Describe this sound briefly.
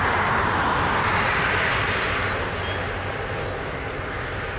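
Airbus A320's twin CFM56 turbofan engines at takeoff power as the jet lifts off and climbs away.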